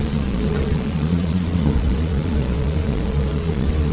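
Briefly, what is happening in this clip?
Interior of a CTA 5000-series rapid-transit car in motion: a steady rumble of wheels on rail and car body noise.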